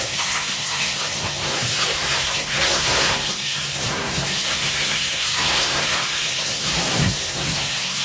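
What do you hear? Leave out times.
Water spraying steadily from a handheld shower head as a wet dog is rinsed off in a bathtub, a hissing spray splashing on fur and into the tub water.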